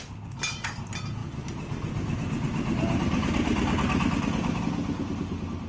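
A motor vehicle engine, most like a motorcycle, running close by. It grows louder towards the middle and then fades, as if passing, with a few clicks near the start.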